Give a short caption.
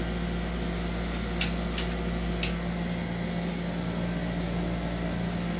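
Steady electric hum of a room air conditioner.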